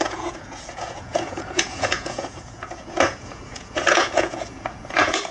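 Scattered light clicks, taps and rustles of hands working a wire through a scooter's plastic tub and along its frame, with a sharper click about halfway through and a few more near the end.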